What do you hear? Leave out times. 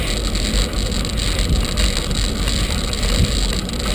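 Bicycle rolling along a paved path, a steady low rumbling road noise picked up by a camera mounted on the bike.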